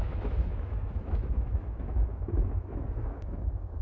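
A loud, deep rumble like rolling thunder, heaviest in the bass, swelling unevenly without a break.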